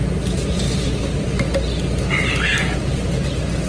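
Steady low mechanical drone of running floor-prep equipment: a motor humming evenly with a noisy hiss over it.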